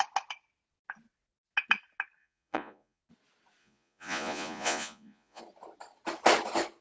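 Plastic measuring cup tapped rapidly against the rim of a ceramic mug, about ten quick ringing clinks in a second, knocking flour into the mug. A few scattered knocks follow, then two longer bursts of rustling noise later on.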